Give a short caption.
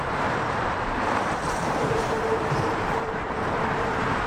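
Heavy city and highway traffic, a steady rush of passing vehicles. After a short dropout, a fire engine's diesel idles with a low, steady hum.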